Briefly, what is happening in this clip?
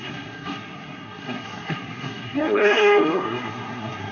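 Diesel locomotive running past at close range with a steady engine rumble, and wheels clacking over the rail joints.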